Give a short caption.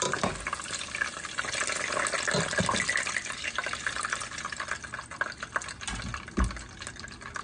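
Hot oil sizzling in a pot as fried okra is lifted out with metal tongs, with the tongs clicking and scraping against the pot many times.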